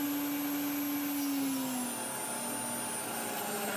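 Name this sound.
table saw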